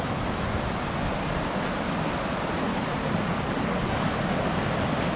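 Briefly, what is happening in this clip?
Steady rushing of falling water, an even noise that does not let up.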